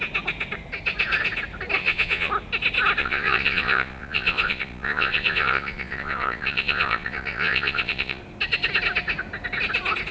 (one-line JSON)
{"title": "Ziekebeemdenstraat, Mechelen, België - Vrouwvlietkikkers", "date": "2020-05-27 22:34:00", "description": "Frogs in the night, Zoom H4n Pro", "latitude": "51.04", "longitude": "4.49", "altitude": "4", "timezone": "Europe/Brussels"}